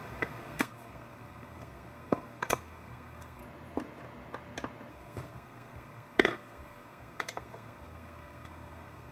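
Irregular light clicks and taps of a screwdriver and fingers working at the top panel of a handmade wooden ghost box, with one louder knock about six seconds in.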